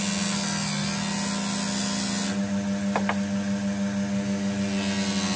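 T&T Classic 5-inch bench grinder running with a steady motor hum, its felt buffing wheel hissing as green polishing compound and then a steel knife blade are pressed against it. The hiss stops for a couple of seconds midway while the wheel spins free, with two light ticks, then returns near the end as the blade touches the wheel.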